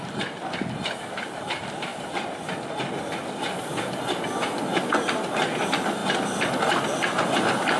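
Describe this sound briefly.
A 15-inch gauge steam locomotive running slowly towards and past the listener, its steam hissing, with short clicks and knocks from the wheels on the track that come faster and louder as it draws near.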